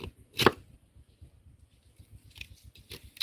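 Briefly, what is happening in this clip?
A knife slicing through raw tuna, cutting flesh away from the bone in a series of separate, irregular cuts and scrapes.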